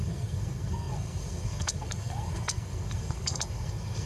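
Outdoor ambience: a steady low rumble, with a handful of sharp clicks and a couple of faint short chirps.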